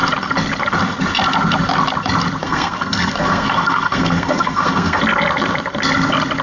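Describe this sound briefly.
Water sloshing and lapping against a kayak's hull in choppy water, picked up close from the boat.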